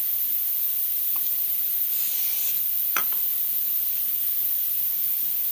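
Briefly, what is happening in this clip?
Steady high-pitched hiss that does not change.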